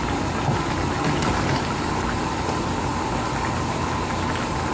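Fish soup with tomato and egg bubbling in a pan: a steady bubbling hiss, with a few faint clicks.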